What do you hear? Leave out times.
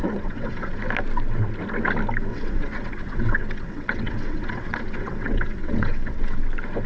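Sprint kayak under race paddling, a Nelo Vanquish 3 K1. The paddle blades catch and splash in a quick, regular stroke rhythm over a steady rush of water along the hull, heard from the kayak's rear deck.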